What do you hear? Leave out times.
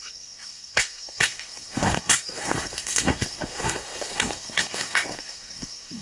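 Steady high chirring of crickets.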